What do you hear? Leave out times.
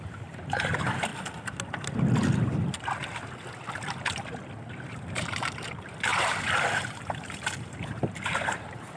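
Waves slapping and sloshing irregularly against the hull and outrigger of a small drifting boat at sea.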